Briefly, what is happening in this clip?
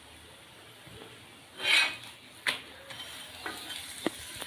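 Lachha paratha sizzling on a hot iron tawa as a metal spatula presses and scrapes it, with a few sharp clatters of the spatula against the pan.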